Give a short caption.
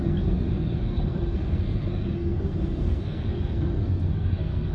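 Freight train's covered hoppers and tank cars rolling past.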